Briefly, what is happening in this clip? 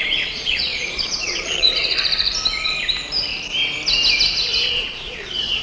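Outdoor summer ambience: many high chirps and fast trills keep coming throughout, over a faint low insect buzz.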